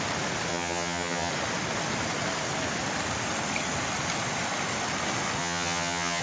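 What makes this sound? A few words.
floodwater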